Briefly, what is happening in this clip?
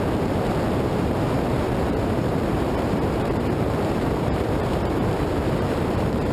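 Steady rush of wind and wet-road noise on a motorcycle-mounted action camera at highway speed in rain, with wind blowing over the microphone and no clear engine note.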